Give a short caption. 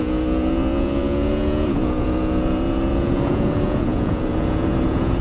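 2021 Aprilia Tuono Factory's V4 engine under way, with heavy wind noise on the microphone.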